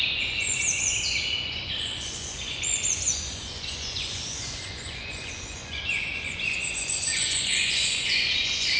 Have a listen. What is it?
Soundscapes > Nature
Forest atmosphere 005(localization Poland)
rural, Poland, ambient, soundscape, atmosphere, ambience, calm, field-recording, birds, birdsong, forest, peaceful, background, natural, nature, environmental, European-forest, outdoor, wild